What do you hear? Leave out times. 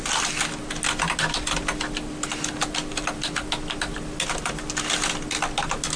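Typing on a computer keyboard: quick, irregular keystroke clicks in short runs, over a faint steady hum.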